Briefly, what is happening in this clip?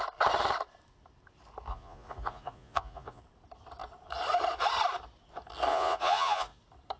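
Airsoft rifle firing bursts on full auto: one long burst, three short ones.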